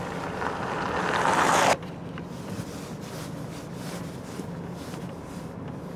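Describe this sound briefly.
Car driving slowly, heard from inside the cabin: steady road and engine noise with a low hum.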